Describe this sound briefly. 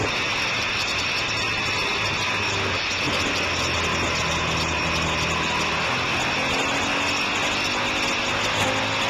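Motorcycle at speed heard from an onboard camera: a loud, steady rush of wind noise over the engine, whose pitch rises in a few pulls as it accelerates out of the corners.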